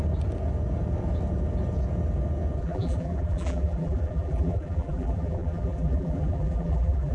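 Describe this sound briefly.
Freight locomotive running, heard inside its cab: a steady low rumble with a constant hum, and now and then a faint tick.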